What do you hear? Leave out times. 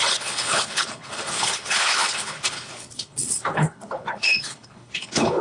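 Parchment paper and a canvas tote bag rustling and crinkling as they are laid out on a heat press.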